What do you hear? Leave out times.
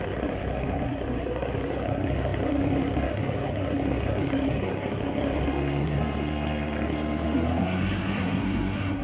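ATV (four-wheeler) engine running steadily while riding along a grassy trail.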